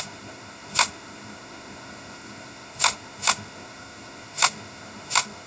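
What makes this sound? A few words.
computer mouse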